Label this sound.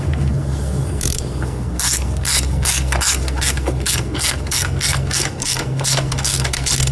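ratchet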